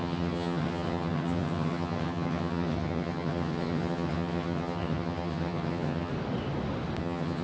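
Steady rushing outdoor noise high above a city: wind on the microphone blended with the distant hum of traffic below.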